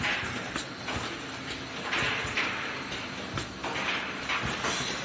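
An automatic aerosol can filling line running, with short hisses of compressed air from its pneumatic actuators one to two times a second over the clatter and knocking of metal cans and machine parts.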